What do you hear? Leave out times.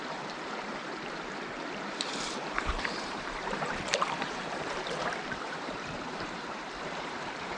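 River water flowing steadily.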